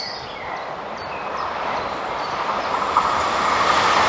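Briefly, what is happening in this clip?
Deutsche Bahn ICE high-speed electric train approaching and passing close by at speed.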